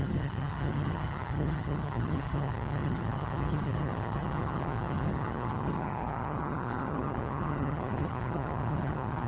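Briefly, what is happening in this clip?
Wind buffeting the microphone of a camera on a moving bicycle, a dense steady rumble.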